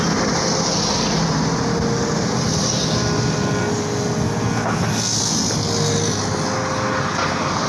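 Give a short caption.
Road traffic going by: motorbike and rickshaw engines running and passing, a steady noise that swells and fades several times.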